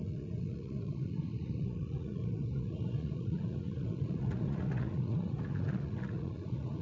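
Steady low rumble of a car driving, heard from inside the cabin: engine and road noise.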